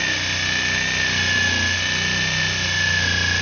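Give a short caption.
Corded jigsaw cutting lengthwise through a clamped wooden board in a freehand rip cut. Its motor whine is steady and high, with a lower buzz from the blade beneath, and the pitch wavers slightly as the blade works through the wood.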